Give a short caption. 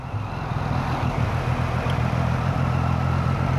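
Motorcycle engine blipped up and down a couple of times.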